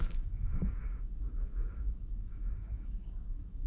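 Steady, high-pitched chorus of insects such as crickets in woodland, with faint rustling and one soft tick about a second in.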